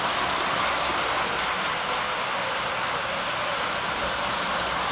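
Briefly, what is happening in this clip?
HO scale model subway cars running along the track, a steady whirring rush of their motors and wheels on the rails.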